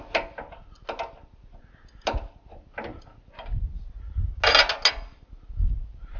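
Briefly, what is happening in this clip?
A string of separate clinks and knocks from metal tools and parts being handled.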